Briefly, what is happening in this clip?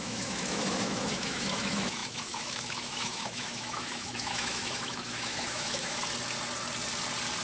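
Kitchen tap running a steady stream of water onto green onions and cilantro rinsed by hand in a stainless steel sink, a loud, even hiss and splash.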